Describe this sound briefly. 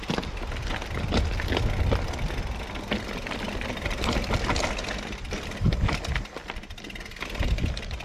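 Scott Spark RC mountain bike riding down a rough rocky trail: tyres rolling and crunching over stones, with frequent knocks and rattles as it hits bumps.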